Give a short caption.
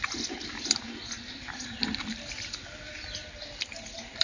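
A litter of puppies suckling at their mother dog: faint, irregular wet smacking and clicking sounds of nursing.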